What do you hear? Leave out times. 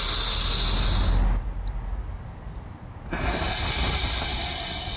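A man taking slow deep breaths close to the microphone.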